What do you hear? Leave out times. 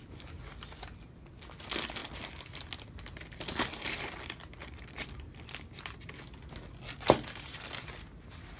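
Clear plastic zip-top parts bag crinkling and rustling as it is handled, in irregular short bursts.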